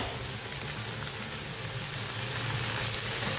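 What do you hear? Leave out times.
Green beans sizzling and being stirred in a frying pan, a steady frying hiss over a low hum.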